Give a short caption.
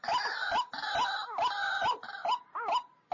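Recorded waterbird calls.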